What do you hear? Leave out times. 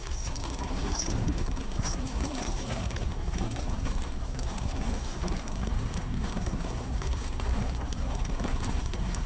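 Suzuki Jimny Sierra driving slowly on a rough dirt road: a steady low engine and tyre rumble with scattered knocks and clicks from the bumps, and brief high squeaks now and then.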